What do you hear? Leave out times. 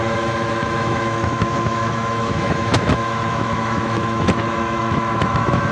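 Suzuki two-stroke pickup engine running at steady revs, heard from the open cargo bed, with wind buffeting the microphone and a few sharp knocks.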